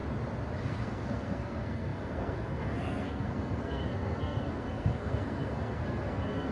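Steady low rumble of a freight train crossing a steel truss bridge. Over the second half comes a run of short, high beeps, about two a second.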